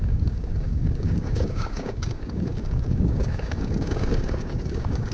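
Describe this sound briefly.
Mountain bike riding fast down a dirt trail: wind buffeting the microphone and the tyres rumbling over the ground, with frequent clicks and rattles from the bike as it hits bumps.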